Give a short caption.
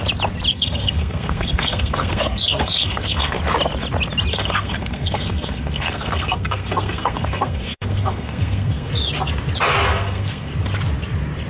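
A flock of domestic chickens (hens, a rooster and chicks) clucking and peeping while they peck at scattered grain.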